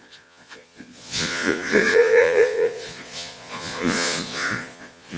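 A black Labrador puppy licking and snuffling at a woman's face while she laughs, starting about half a second in after a few soft clicks.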